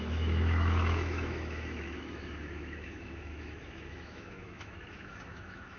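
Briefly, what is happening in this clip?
A motor vehicle passing close by.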